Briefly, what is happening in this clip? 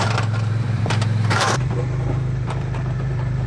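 Polaris Sportsman ATV engine running steadily as it pushes snow with a front-mounted V-plow.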